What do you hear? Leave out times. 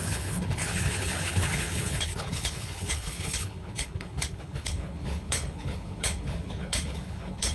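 Lathe-type spinning machine running with an iron pan turning on it: a steady mechanical hum and hiss.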